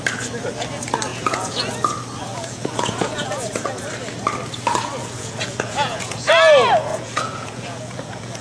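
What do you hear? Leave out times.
Indistinct chatter of players and onlookers around pickleball courts, with scattered sharp pops of paddles striking plastic balls on nearby courts.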